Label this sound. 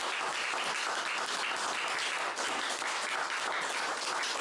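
applause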